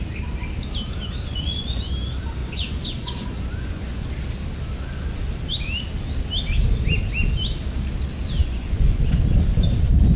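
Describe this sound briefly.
Small birds chirping, many short, quick notes that sweep up and down in pitch, coming in clusters throughout.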